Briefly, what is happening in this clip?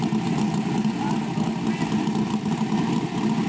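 Asphalt modified race car's V8 engine idling steadily and loudly.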